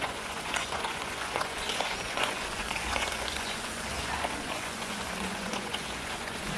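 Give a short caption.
Steady rain falling, with many small drops and drips striking wet surfaces.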